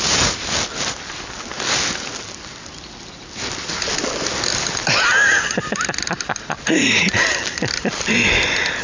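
Fishing reel ticking in rapid irregular clicks from about three and a half seconds in as a hooked carp is played, the drag slipping under the fish's pull.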